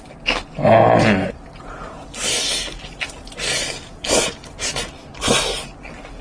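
Close-miked eating sounds: a bite into a raw green chili pepper and chewing, with a short hummed grunt from the eater about half a second in and several sharp breaths through the nose and mouth as he takes more food.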